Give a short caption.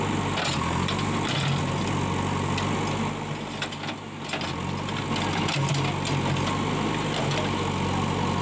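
JCB 3DX backhoe loader's diesel engine running steadily under load while the backhoe digs through brush, with a few sharp clanks and knocks from the bucket and arm.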